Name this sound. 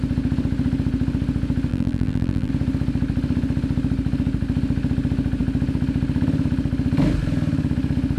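motorcycle exhaust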